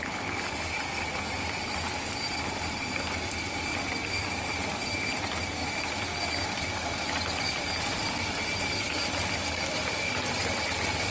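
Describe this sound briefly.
Steady mechanical whirring and hum from the motorised drive of a kinetic rope sculpture, with several thin high whining tones and a few faint ticks.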